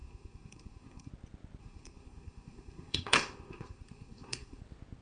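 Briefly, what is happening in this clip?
A few small metallic clinks and clicks as hand tools and small metal parts are handled on a desk.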